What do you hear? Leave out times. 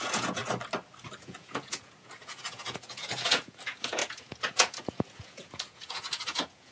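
Large cardboard box being opened: a blade scraping and cutting along the packing tape, with cardboard flaps scraping and knocking, and many small scratches and clicks.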